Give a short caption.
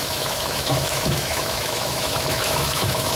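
Chicken karahi gravy bubbling and sizzling in a pan over a high gas flame, a steady fine crackle.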